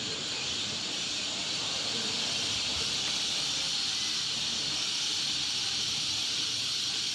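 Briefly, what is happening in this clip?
A large flock of lorikeets calling in flight, many high-pitched calls merging into one steady, continuous din.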